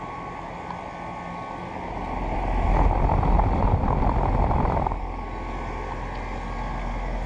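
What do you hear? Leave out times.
Lennox S-Class 5-ton central air conditioner condensers running: steady fan whoosh and compressor hum with a faint high tone.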